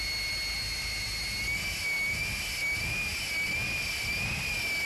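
Jet-engine semi truck's turbine running with a loud, steady high-pitched whine over a low rumble. The whine starts to waver slightly in pitch about two seconds in.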